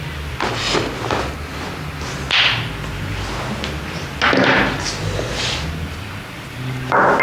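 A few short clicks and breathy rustling hisses over a low steady hum.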